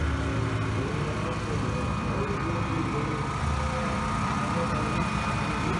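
Parade vehicles' engines running at a slow crawl, a steady low rumble, with crowd voices mixed in.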